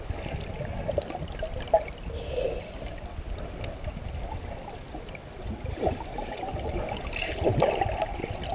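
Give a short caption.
Muffled water sloshing and gurgling heard through an action camera's waterproof housing as it moves at and under the surface of a pool.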